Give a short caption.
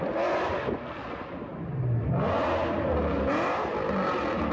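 Ford Mustang GT's Coyote 5.0 V8, running straight through long-tube headers and an X and H pipe with no mufflers or resonators, revving up and down.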